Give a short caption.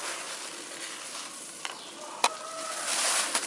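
Dry rice husks mixed with pig manure being poured from a plastic bag onto soil in a plastic basin: rustling, pattering husks and crinkling plastic in several uneven spells, with a few sharp ticks.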